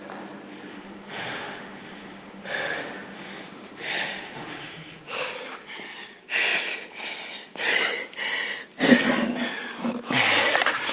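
A man breathing hard and gasping, out of breath after a hard workout, the breaths getting louder and coming every second or so. There is one sharp thump about three quarters of the way through.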